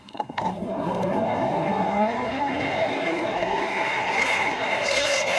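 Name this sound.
zip line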